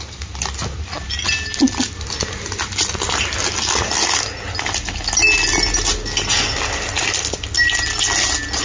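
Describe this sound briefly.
Four-week-old kooikerhondje puppies scrabbling and rustling about on a play mat among crinkly toys.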